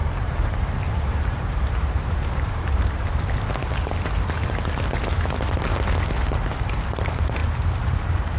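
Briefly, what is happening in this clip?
Light rain falling on a wet, leaf-covered path, with a steady low rumble underneath.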